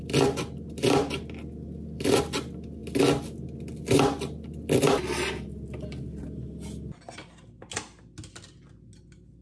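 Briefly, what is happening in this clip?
A kitchen knife chopping an onion on a plastic cutting board.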